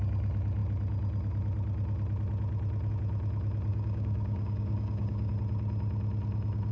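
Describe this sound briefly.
Beko front-loading washing machine on a high-speed spin with an unbalanced load: a loud, steady deep hum from the drum and motor that pulses rapidly, with a faint high motor whine creeping slowly up in pitch.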